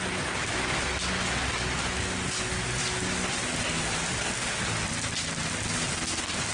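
Beef slices sizzling hard on a grill grate lowered close to glowing charcoal: a steady hiss with frequent crackles and pops of spitting fat.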